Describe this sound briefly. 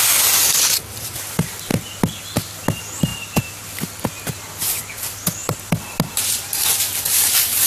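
Small hand trowel digging into soil: a short scrape.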